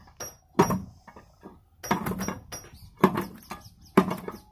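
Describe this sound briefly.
Steel pry bar knocking and scraping against the gears inside an oil expeller head as they are levered out.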